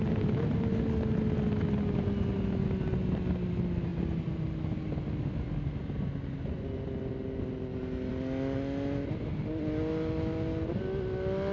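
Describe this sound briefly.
MV Agusta Dragster 800 RR's three-cylinder engine heard from the rider's seat through a Fresco Trio Corse aftermarket exhaust with its dB-killer fitted, under a steady haze of wind noise.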